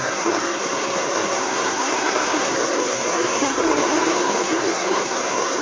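Choaba 2800 2000-watt hair dryer running steadily at its higher fan speed: a rush of air with a steady hum.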